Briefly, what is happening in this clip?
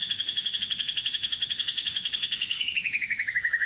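White-rumped shama singing: long, fast rolling trills held at one pitch, broken up by short sharp whistled notes.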